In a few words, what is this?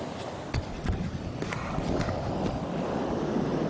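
waves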